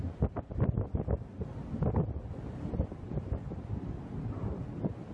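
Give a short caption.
Storm wind buffeting the microphone over the rush of heavy seas around a container ship.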